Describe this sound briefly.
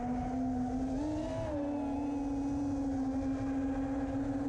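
Brushless motors and propellers of a 180 mm FPV racing quadcopter, picked up by its onboard camera.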